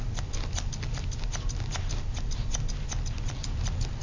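Steel dog-grooming shears snipping repeatedly, about four or five quick cuts a second, while trimming a Schnauzer puppy's muzzle hair into an even shape.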